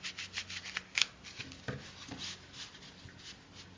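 A tarot deck being shuffled and handled: a quick run of soft papery clicks for about a second and a half, then a few scattered ones.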